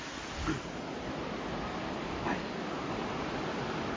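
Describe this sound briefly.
Steady rushing of a stream's water cascading through a rock gorge.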